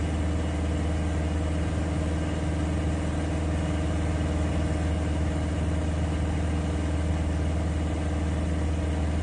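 Piper Super Cub floatplane's engine and propeller droning steadily in level flight, heard from inside the cockpit. Pitch and loudness stay constant throughout.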